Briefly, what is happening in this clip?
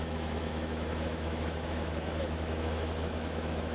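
Small single-engine high-wing plane's engine and propeller running at a steady cruise, heard from inside the cabin as an even low drone with steady pitched tones above it.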